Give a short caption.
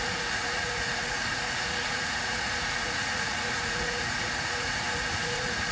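0.75 kW CNC spindle running steadily at 6000 rpm while a 60° engraving cutter cuts a shallow pattern into a steel die: a constant tone over an even hiss.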